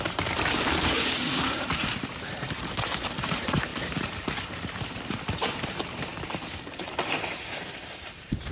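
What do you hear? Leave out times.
Mountain bike rolling down a rocky dirt trail.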